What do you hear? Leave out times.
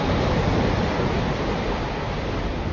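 Ocean surf breaking and washing up a sandy beach, with wind buffeting the microphone.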